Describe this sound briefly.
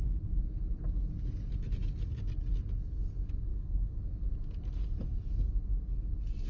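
Car driving on city streets: a steady low road rumble with a faint hum, and several brief swells of hiss from passing traffic and tyres.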